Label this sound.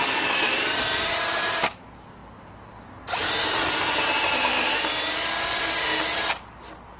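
power drill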